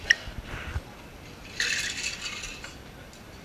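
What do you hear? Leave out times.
Cocktail-making clatter at a bar.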